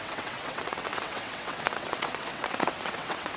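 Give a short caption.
Steady rain falling, with many separate drop hits standing out from the hiss.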